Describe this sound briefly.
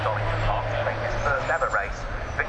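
Race trucks' diesel engines running on the circuit.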